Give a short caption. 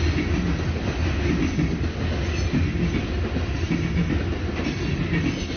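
A grain train's covered hopper cars rolling past, steel wheels clicking over the rail joints in a steady repeating rhythm under continuous rumbling rail noise.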